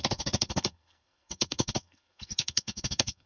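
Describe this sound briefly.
Hammer tapping steel rose petals on a wooden stump block, dishing them into bowl shapes.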